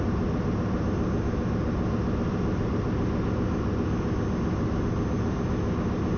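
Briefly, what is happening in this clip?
Steady machinery drone of a ship's engine room, mostly low with a hiss above it.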